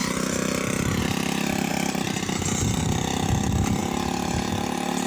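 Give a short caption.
Honda Activa scooter engine, its rear end built into a small pickup cart, starting and running, rising and falling in pitch as the cart pulls away.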